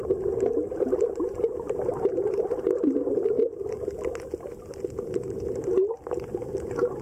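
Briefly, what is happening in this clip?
Underwater ambience picked up by a camera in a waterproof housing: a steady muffled hum with low rumbling swells and scattered crackling clicks.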